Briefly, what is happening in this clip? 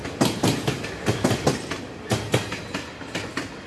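Freight train of self-discharging hopper wagons (Talbots) rolling past, wheels clacking rapidly over the rail joints.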